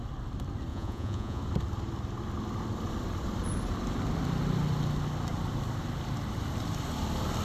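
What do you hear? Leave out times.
A motorcycle engine runs at low speed while riding in traffic on a rain-soaked road, its low hum rising and falling. Under it is a steady hiss of rain and water spray from the tyres.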